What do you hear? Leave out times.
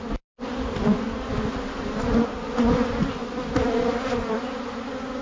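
Honey bees humming as a crowd of them flies and hovers in front of the hive entrance on orientation flights. The hum is steady.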